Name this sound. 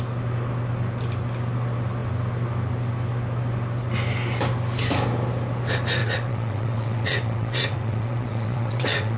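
object handling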